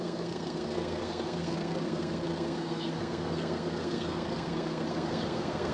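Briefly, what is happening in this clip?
Level crossing barriers rising.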